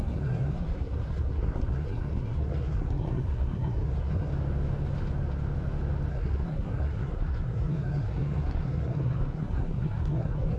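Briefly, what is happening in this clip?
Semi-truck's engine and road noise heard from inside the cab while cruising on the highway: a steady low drone that holds an even level throughout.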